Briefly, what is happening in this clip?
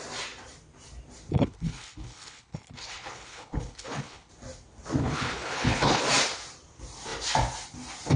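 Paintbrush strokes swishing back and forth across a wooden table top as a coat of finish is brushed on.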